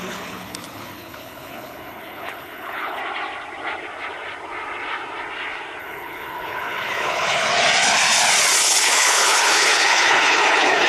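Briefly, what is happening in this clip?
Evo-Jet Booster 160+ model jet turbine, a 44 lb thrust unit, powering a radio-controlled King Cat jet in flight.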